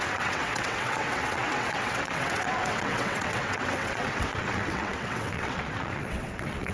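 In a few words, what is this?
applause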